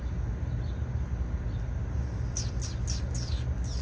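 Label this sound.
bird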